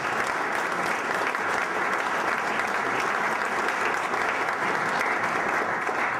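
Large audience applauding, steady dense clapping that dies away at the very end.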